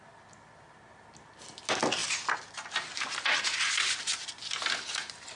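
Paper cash envelopes and a paper budget sheet rustling and crinkling as they are handled and slid together, starting about one and a half seconds in.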